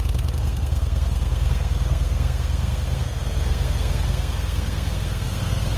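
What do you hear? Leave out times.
A 2006 Harley-Davidson Night Train's V-twin engine is started.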